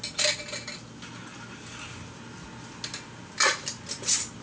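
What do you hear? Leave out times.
Pint-and-a-half glass canning jars clinking and knocking as metal lids and screw bands are fitted finger tight and the jars are handled on the counter. About six separate sharp clinks.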